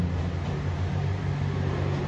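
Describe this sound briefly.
JR Shikoku 2600 series limited express diesel railcar running under power as it pulls out of the station: a deep steady engine drone with rail and running noise, fading gradually as the train moves away.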